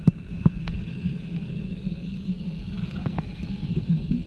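Lazy-river water sloshing and gurgling, heard muffled: a steady low rumble with scattered sharp clicks.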